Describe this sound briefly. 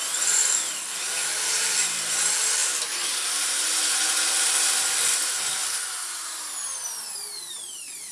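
Handheld electric drill boring holes for saddle-box mounting brackets at a motorcycle's rear, its motor speeding up and slowing down with the trigger.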